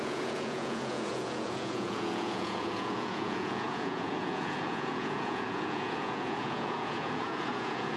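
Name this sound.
race cars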